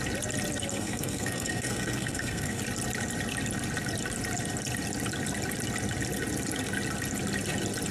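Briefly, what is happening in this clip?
Aquarium water bubbling and trickling from the air stone and filter: a steady stream of small bubble pops and splashes.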